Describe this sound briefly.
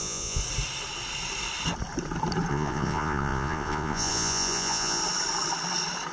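Scuba diver breathing through a regulator underwater.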